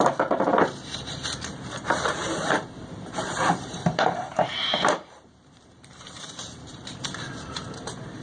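Blue painter's tape being peeled off its roll in short rasping pulls and pressed down, with rustling and light knocks as a wooden frame is handled on a desk. A sharp click comes about four and a half seconds in, followed by a brief pause.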